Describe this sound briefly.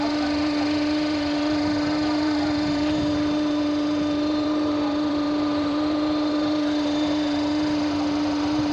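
Shipboard deck machinery running with a steady, unchanging hum on one low-middle tone.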